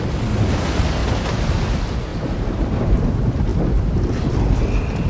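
Thunderstorm: heavy rain hissing over a low, steady rumble of thunder, the hiss swelling for a moment between about a half and two seconds in.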